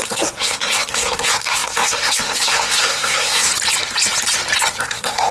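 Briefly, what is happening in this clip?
Hand whisk beating a runny yogurt, oil and egg mixture in a large mixing bowl: quick wet sloshing and clicking.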